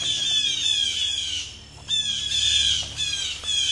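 Blue jays calling in two quick runs of short, falling calls, with a brief break about halfway through.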